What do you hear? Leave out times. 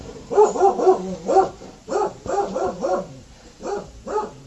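An animal calling.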